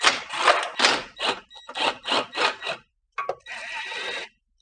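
Cordless impact wrench hammering on a bolt under the car in a series of short bursts, then a longer run with a faint whine near the end.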